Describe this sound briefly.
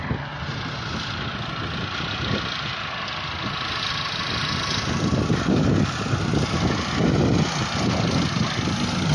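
Farm tractor's diesel engine running steadily as it pulls a potato digger through the field.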